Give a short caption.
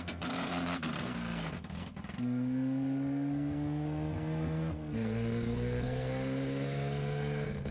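Naturally aspirated 13B rotary engine in a Suzuki kei truck pulling hard.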